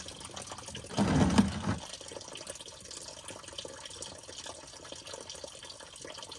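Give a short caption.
Engine oil pouring in a steady stream from a Ford F-150's oil pan drain hole into a drain pan. Scattered light clicks and knocks come through it.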